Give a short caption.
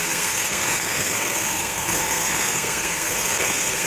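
Stick-welding arc of a 3/32" 6010 electrode on mild steel plate at 80 amps DCEP.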